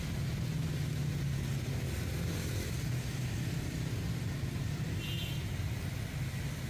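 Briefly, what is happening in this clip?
Steady road traffic on a busy city street: cars and motorbikes passing in a constant low engine rumble.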